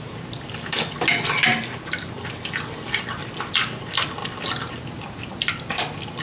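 Close-up wet chewing and lip-smacking while eating rice and shrimp: irregular sharp smacks and clicks, a cluster of loud ones a second or two in.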